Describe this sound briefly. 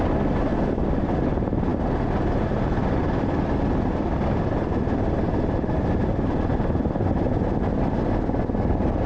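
Helicopter in flight heard from inside the cabin: loud, steady rotor and engine noise with a thin, steady high whine over it.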